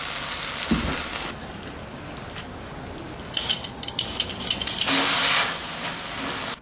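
Kitchen sounds in quick succession: a stretch of hiss about half a second in, then hands swishing julienned potato in a tray of water with a run of sharp splashes and clicks, then onion rings sizzling in a pan as they are stirred with a wooden spatula, cut off suddenly near the end.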